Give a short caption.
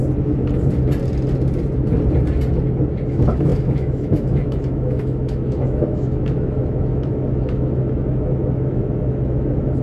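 British Rail Class 158 Sprinter diesel multiple unit running at speed, heard from inside the carriage: a steady drone and rumble.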